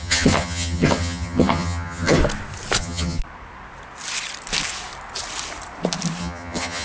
Sound effects > Human sounds and actions
walking slow stereo heels
Walking slowly on heels in the forest in stereo
slow, forest, stereo, heels, walk, walking